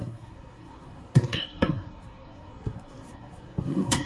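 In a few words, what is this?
blender jar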